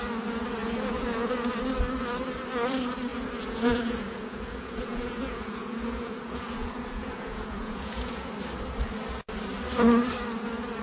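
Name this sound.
honeybee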